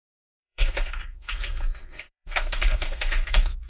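Fast typing on a computer keyboard: two quick runs of keystrokes, the first starting under a second in and the second after a brief pause.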